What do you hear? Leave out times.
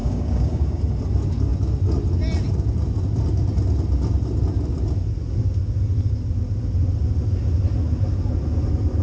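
Dirt late model's V8 engine idling with the car standing still, a steady low rumble heard from inside the cockpit.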